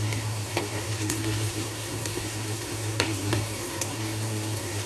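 Chopped garlic and onion sizzling in hot oil in a nonstick frying pan, with scattered pops, over a steady low hum.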